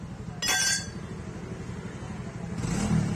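A metal spanner clinks and rings sharply once, about a second in, as it works on a motorcycle's rear brake pedal, over a steady drone of an engine running. The low sound grows louder near the end.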